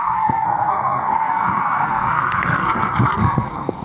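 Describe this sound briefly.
Kiteboard planing over choppy water: a steady rushing hiss of water and spray under the board, mixed with wind on the camera.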